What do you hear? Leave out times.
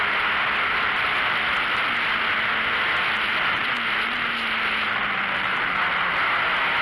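VW Golf Mk1 race car's four-cylinder engine heard from inside the cabin at racing speed: a loud, hissy roar of engine, wind and road noise, with the engine note stepping down and climbing again several times through gear changes and lifts.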